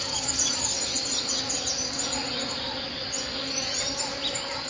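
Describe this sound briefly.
Bees buzzing faintly around flowering mustard, under a steady high insect trill and many quick high-pitched chirps.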